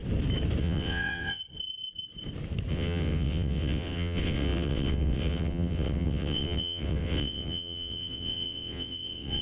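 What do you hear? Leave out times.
Mountain bike ridden fast down a rough dirt trail: a continuous rattle and rumble of tyres, chain and frame over the bumps, with a thin high squeal that comes and goes many times.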